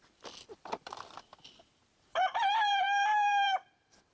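Rooster crowing once, about two seconds in: a short rising start followed by a long note held on one pitch, lasting about a second and a half.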